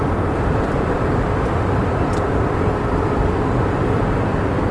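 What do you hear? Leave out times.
Passenger airliner cabin noise: the steady roar of engines and rushing air with a faint steady hum through it. A few faint clicks now and then.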